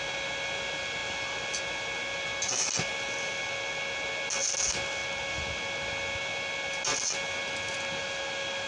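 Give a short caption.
Stick welder at 80 amps striking short arcs on a galvanized 1x1 steel tube joint.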